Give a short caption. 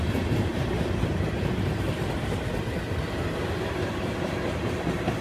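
Freight train cars rolling past with a steady rumble and rattle of steel wheels on rail and a clickety-clack.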